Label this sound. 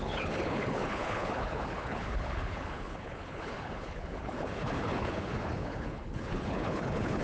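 waves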